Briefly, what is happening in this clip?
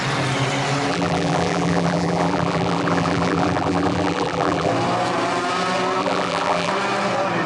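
A pack of front-wheel-drive dirt-track race cars racing, several engines running hard at once, their overlapping pitches rising and falling a little as the cars pass and go round.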